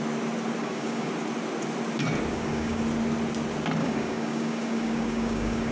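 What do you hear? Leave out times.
Tire changer being worked during a tire dismount: a steady hum.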